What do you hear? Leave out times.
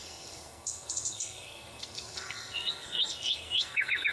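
Birds singing: a string of high chirps and whistles, with several fast rattling trills of a dozen or more notes each.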